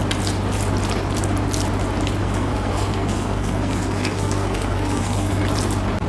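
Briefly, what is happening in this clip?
Metal spoon spreading thick tahini-yogurt sauce over chicken in a glass dish: soft wet squishing with light, irregular clicks, over a steady low hum.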